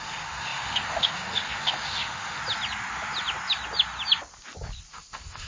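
Chicks peeping in a quick run of short, high, falling peeps, several a second, which stop about four and a half seconds in. Low rumbling follows near the end.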